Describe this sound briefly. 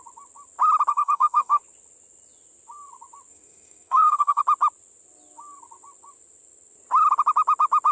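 Zebra dove (perkutut) calling.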